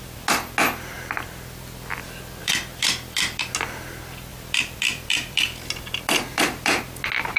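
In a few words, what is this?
blacksmith hammer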